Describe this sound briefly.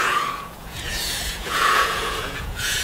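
A climber's heavy breathing while straining through hard moves on a boulder.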